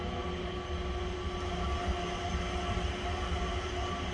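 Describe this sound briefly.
Changi Airport Skytrain, a driverless people mover, heard from inside the car while it runs between terminals: a steady low rumble with a few steady whining tones held through.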